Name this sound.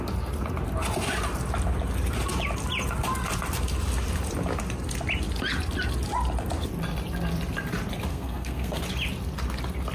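duckling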